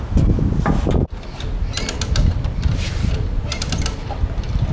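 A low rumble that stops abruptly about one and a half seconds in, then a hand ratchet on the mast-hauling line clicking in two short runs of rapid clicks as the mast is drawn up.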